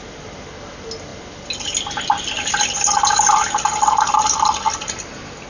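Ethanol poured in a thin stream from a glass beaker into a glass beaker of perfume oil blend, faintly trickling and splashing for about three and a half seconds from about one and a half seconds in.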